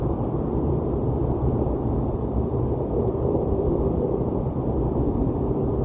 Soundscapes > Other
AMBAir-Samsung Galaxy Smartphone, MCU Quiet, Nighttime Nicholas Judy TDC
A quiet nighttime air ambience.
air, ambience, nighttime, Phone-recording, quiet